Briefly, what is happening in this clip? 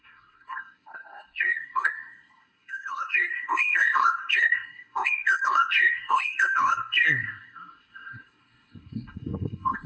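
Straw-headed bulbul (cucak rowo) singing.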